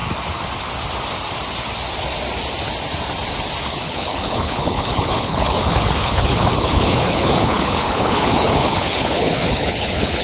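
A car's tyres ploughing through standing floodwater on the road: a steady rush of splashing water, growing louder about halfway through, with wind buffeting the microphone.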